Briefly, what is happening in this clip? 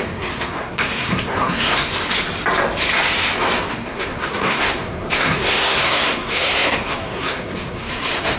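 Handling noise from a car-stereo head unit in its plastic dash frame being lifted, turned and set back on a foam pad.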